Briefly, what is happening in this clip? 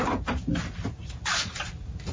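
Irregular light clicks and knocks of small tools and a tube of filler being picked up and handled at a workbench.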